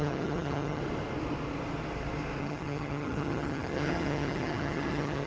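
Large diesel tractors running steadily while working a corn silage bunker, pushing up and packing the chopped corn; the engine hum swells slightly about three and a half seconds in.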